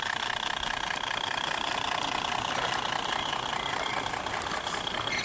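A model garden-railway ore train running along its track: a fairly quiet, steady mechanical hum with a fast even rattle from the locomotive's drive and the loaded tipper wagons rolling.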